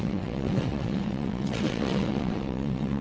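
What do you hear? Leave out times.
Seoul subway Line 4 train running at speed, heard from inside the passenger car: a steady low rumble from the wheels and running gear, with the wheels clacking now and then over the track.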